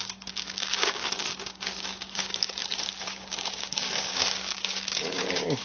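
Thin clear plastic bag crinkling and rustling as a keyboard is pulled out of it, stopping about five and a half seconds in.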